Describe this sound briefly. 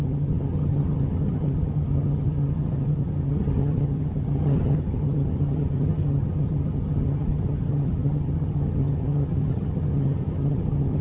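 Steady cabin noise of an Airbus A319-131 on approach with flaps extended: a constant low rumble of its IAE V2500 engines and airflow, heard from inside the cabin, with a thin steady hum over it.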